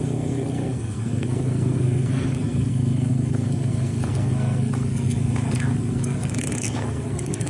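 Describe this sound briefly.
Small motor-scooter engine running steadily at idle.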